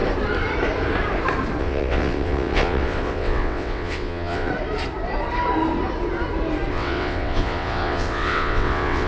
Brussels, Rue de Lausanne, schoolyard